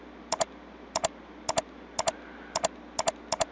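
Computer mouse button clicked repeatedly, about twice a second, each click a quick double tick of press and release.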